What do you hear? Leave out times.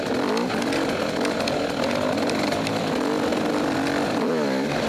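KTM 300XC two-stroke enduro bike's engine running under load on a wooded single-track trail, its revs rising and falling with the throttle. A few sharp knocks come through as the bike goes over bumps.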